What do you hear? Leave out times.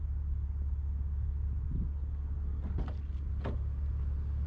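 A 2003 BMW Z4 2.5i's 2.5-litre inline-six idling steadily as a low, even rumble.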